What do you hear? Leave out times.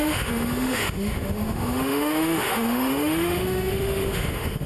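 Drift car's engine revving hard, its pitch swinging up and down again and again through a drift, with tyres squealing and sliding, heard from a camera mounted low on the car's side.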